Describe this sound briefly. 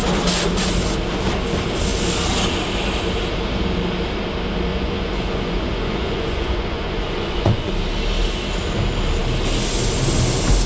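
Water spraying onto the car's windshield and body in hissing bursts, heard from inside the car cabin over a steady low rumble from the idling car and the car wash.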